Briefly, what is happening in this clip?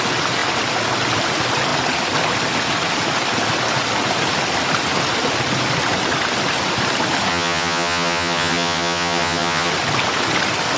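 Running water, a steady, even rush like a stream, with no change in level.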